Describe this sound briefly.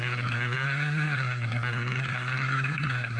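Rally car engine heard from inside the cabin at speed, revving up and down through the gears.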